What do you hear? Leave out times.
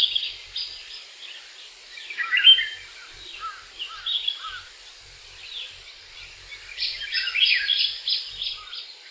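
Several songbirds chirping and whistling.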